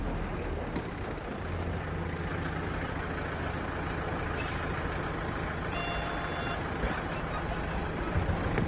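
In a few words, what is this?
bus engine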